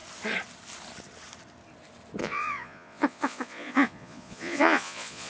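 A woman laughing in short bursts, with a brief high falling squeal near the middle, over rustling and handling noise from a handheld camera moving over grass.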